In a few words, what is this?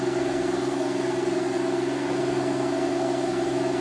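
car engine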